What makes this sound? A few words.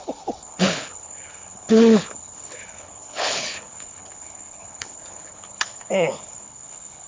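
insects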